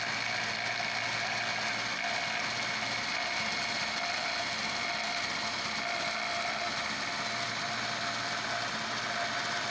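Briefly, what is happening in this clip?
CNC milling machine running with an end mill cutting a pocket in a metal plate: a steady whine over the machine's hum.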